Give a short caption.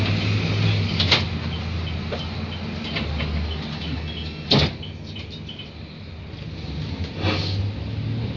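Inside a 2017 GMC-chassis Arboc transit bus: the engine runs while the bus stands at a stop.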